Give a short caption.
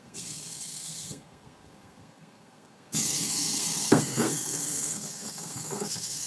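Futaba RBT-1 humanoid robot's hobby servos whining in five separate high-pitched bursts as it moves, with quiet pauses between them.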